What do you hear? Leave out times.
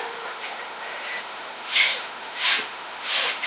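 A mountain bike being pushed and rolled on carpet: soft scuffs and rubbing from the tyres and frame.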